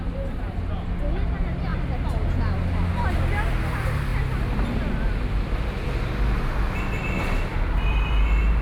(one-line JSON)
{"title": "Nan Quan Road North, Shanghai - in the street", "date": "2013-11-21 11:41:00", "description": "Walking in the street, The crowd in the street, Traffic Sound, The sound of various transportation vehicles, Binaural recording, Zoom H6+ Soundman OKM II", "latitude": "31.23", "longitude": "121.51", "altitude": "14", "timezone": "Asia/Shanghai"}